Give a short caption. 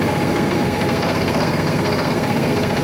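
Truck-mounted borehole drilling rig starting a new hole with compressed-air percussion drilling. Its engine runs steadily under load beneath a rapid, continuous hammering from the drill, while air blows dust and cuttings out of the hole.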